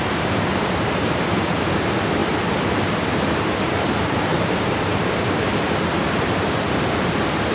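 Steady, even rush of flowing creek water, unchanging throughout.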